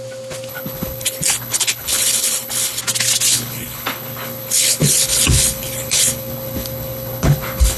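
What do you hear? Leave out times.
Hands rolling and rubbing sourdough baguette dough against a countertop: an irregular soft rubbing with a few light knocks.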